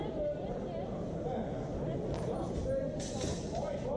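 Continuous talking of several people echoing in a large hall. Near the end, a short, bright burst that fits steel longswords meeting as the two fencers close.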